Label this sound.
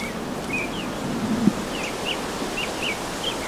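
bird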